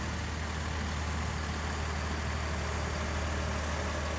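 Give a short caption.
A convoy of heavy diesel trucks rolling past at low speed, engines running steadily.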